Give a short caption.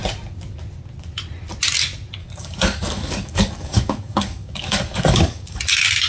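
A cardboard shipping box being opened by hand: scattered taps and knocks on the cardboard.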